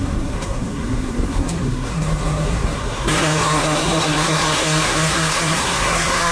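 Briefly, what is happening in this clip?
Mazda Miata race car's four-cylinder engine heard from inside the cockpit, held at high revs.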